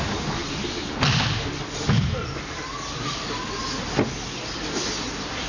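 Thuds of people being thrown and breakfalling onto dojo training mats in aikido practice, about four separate impacts over a steady hall noise.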